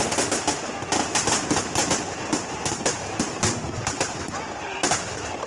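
Firecrackers packed inside a burning effigy going off in rapid, irregular strings of sharp cracks and bangs, thinning out briefly about two-thirds of the way through before picking up again.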